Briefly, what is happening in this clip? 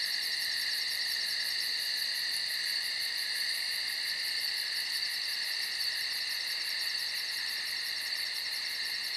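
Night woodland ambience: a steady, high-pitched chorus of night insects with a fast, very high pulsing.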